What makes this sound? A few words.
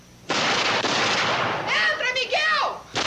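gunshot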